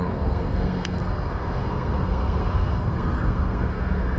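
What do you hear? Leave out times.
Steady low rumble and hiss of outdoor background noise.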